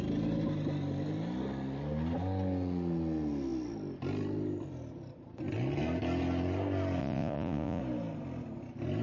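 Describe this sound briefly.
Off-road 4x4 engine revving up and down again and again under load.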